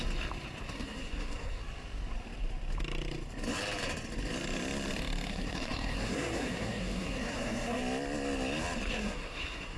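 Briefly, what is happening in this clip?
Dirt bike engine running hard under the rider, its pitch rising and falling as the throttle opens and closes through the gears, with wind rushing over the helmet-mounted microphone.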